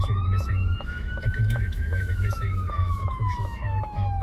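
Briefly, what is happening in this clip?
Ambulance siren in a slow wail.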